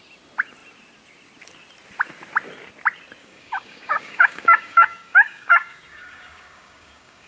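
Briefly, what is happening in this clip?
Rio Grande wild turkeys gobbling.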